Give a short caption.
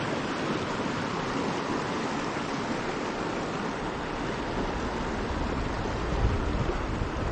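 Shallow river running fast over rocks, a steady rush of riffle water.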